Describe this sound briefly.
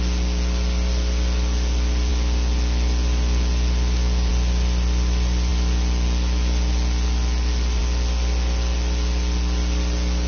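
Steady electrical mains hum with hiss, the empty soundtrack of a silent film transfer.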